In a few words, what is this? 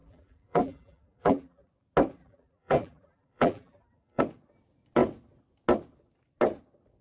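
wood striking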